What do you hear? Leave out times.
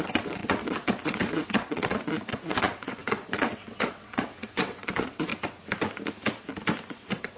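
A cat busy with its head down in a cardboard box close to the microphone: a dense, rapid run of clicks and rustling that keeps on with a few short breaks.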